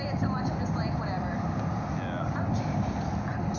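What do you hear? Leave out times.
Steady road and engine noise inside a moving car's cabin.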